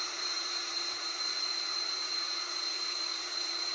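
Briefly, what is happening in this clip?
Bosch 18 V cordless drill running at one steady speed with a level whine, working a small die-cast toy car part held by hand. The drill is running out of a little power.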